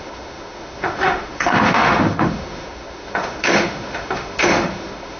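A few sharp knocks and clunks: a loud cluster about two seconds in, then two single knocks near the end.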